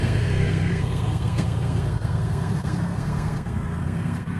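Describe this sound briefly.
Kubota L2501 tractor's three-cylinder diesel engine running as it drives away pulling its box blade. The sound grows steadily fainter.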